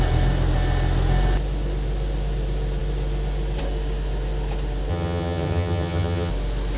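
Steady low drone of idling airport ground machinery beside a parked airliner. A brighter, hissing noise in the first second and a half cuts off abruptly.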